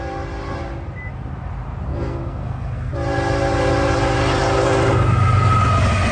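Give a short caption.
Freight train horn sounding at a grade crossing: a long blast, a short one.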